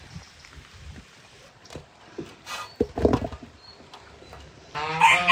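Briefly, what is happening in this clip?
Domestic fowl calling.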